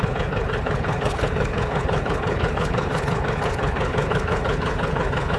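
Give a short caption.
John Deere two-cylinder tractor engine running slowly and steadily with an even beat, as the tractor creeps onto a seesaw ramp.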